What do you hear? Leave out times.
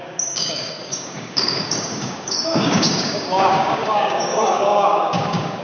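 Players' voices and chatter on a gym basketball court, with rubber sneaker soles squeaking on the hardwood floor and many sharp slaps and thuds.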